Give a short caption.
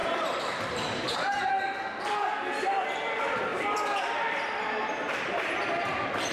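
Basketball dribbled on a hardwood gym floor, a run of knocks over continuous voices of players and spectators calling out, echoing in a large gym.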